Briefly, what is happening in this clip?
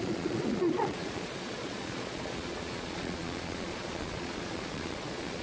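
Steady rush of flowing water from a rocky mountain stream and its waterfalls, an even hiss with no rhythm.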